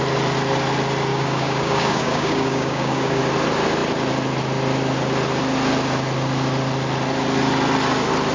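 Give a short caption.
2005 Husqvarna lawn tractor's 24 hp Briggs & Stratton V-twin engine running steadily under mowing load as the tractor drives across the lawn.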